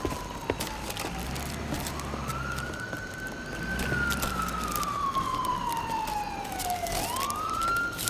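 A siren wailing: its pitch rises quickly, holds, then sinks slowly, twice over. A faint low hum runs beneath it.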